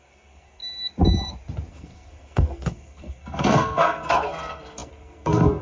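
Two short, high beeps, then a run of sharp knocks and metallic clattering from hands working around the open furnace's blower compartment.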